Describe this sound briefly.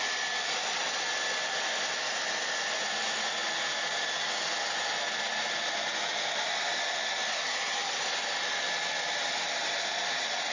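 Handheld hair dryer running steadily, blowing air over wet pour paint on a canvas: an even rush of air with a thin, high, steady whine.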